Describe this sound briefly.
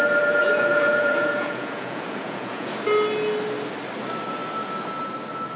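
JR Kyushu 303 series electric train heard from inside a motor car.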